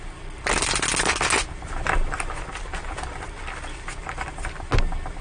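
A deck of tarot cards being shuffled by hand. About half a second in comes a quick burst of rapidly flicking cards, the loudest part, followed by softer card rustling and a single knock about four and a half seconds in.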